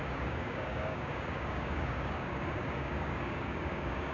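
Steady cabin noise of an Airbus A320 flight deck in flight: an even rush of airflow and engine noise that holds the same level throughout.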